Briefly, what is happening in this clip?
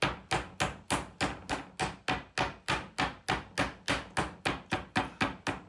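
Metal meat hammer pounding a chicken breast flat through cling film on a wooden chopping board.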